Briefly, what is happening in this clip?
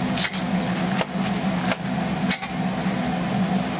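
Steel tongs clicking and scraping against a wire cooling rack and steel sheet pan as whole fried chickens are moved, over a steady low hum.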